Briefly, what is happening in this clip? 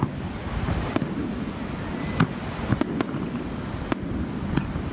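Fireworks display firing a rapid, continuous barrage: many sharp bangs and crackling from shell bursts and shoreline comets over a constant low rumble.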